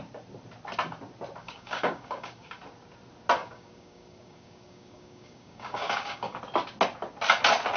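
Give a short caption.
Irregular knocks and clicks of objects being handled.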